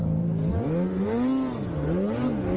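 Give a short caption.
Snowmobile engine running at a steady low speed.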